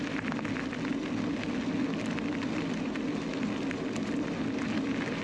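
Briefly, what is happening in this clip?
Canyon Lux Trail mountain bike rolling along a gravel path: a steady rumble of tyres on gravel and wind on the onboard microphone.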